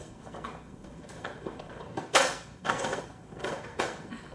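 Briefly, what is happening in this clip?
Rummaging through craft supplies: a series of knocks and clatters as objects are moved about.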